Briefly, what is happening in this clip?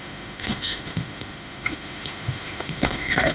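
Intermittent rustling of tent fabric and handling noise, broken by a few sharp clicks.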